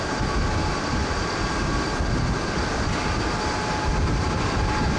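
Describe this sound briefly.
Airliner jet engines running, with heavy wind buffeting on the microphone.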